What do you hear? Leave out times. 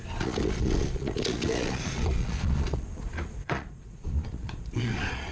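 Hands working at a dryer's sheet-metal vent bracket and aluminium duct in a tight gap behind the dryer: irregular knocks, scrapes and rustling, with several sharp clicks.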